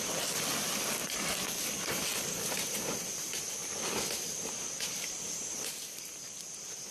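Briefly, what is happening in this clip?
Dusk insect chorus.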